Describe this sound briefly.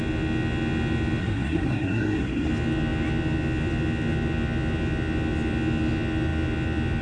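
Steady cabin noise inside a Boeing 737-800 with its CFM56 jet engines running at a constant setting: a deep rumble with a continuous hum and several thin steady whining tones, unchanging throughout.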